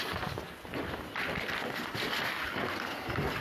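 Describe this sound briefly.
Footsteps and the rustling and knocking of a handheld phone being carried while walking, with a few sharp clicks.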